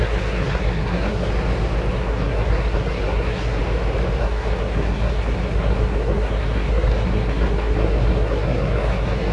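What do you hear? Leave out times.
Steady low drone of a large container ship's diesel engine under way, with a constant hum and no change in level.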